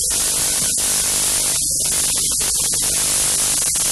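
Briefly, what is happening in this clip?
Steady hiss and low mains hum from an old videotape recording, with several brief dropouts where the sound cuts out for an instant.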